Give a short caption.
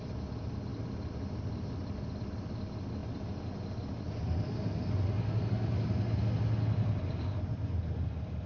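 Caterpillar C13 ACERT diesel of a 2009 NABI 416.15 transit bus, heard from on board with its engine cooling fans off.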